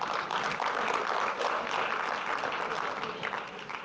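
A church congregation applauding, many hands clapping at once, thinning out near the end.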